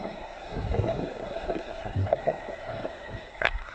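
Swimming-pool water heard with the microphone submerged: muffled, irregular gurgling and bubbling. A sharp splash comes about three and a half seconds in as the camera breaks the surface.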